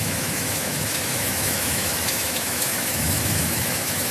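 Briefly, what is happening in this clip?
Heavy rain pouring steadily, a torrential downpour of about 50 litres per square metre.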